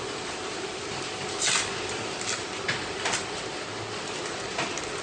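Thin plastic wrapper crinkling in short bursts as it is peeled off a processed cheese slice, the loudest crackle about one and a half seconds in, over a steady low hum.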